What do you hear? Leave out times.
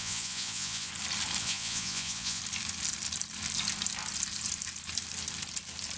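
Soya chunk balls deep-frying in hot oil: a steady, dense sizzle of bubbling oil.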